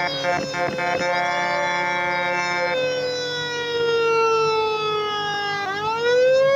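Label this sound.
siren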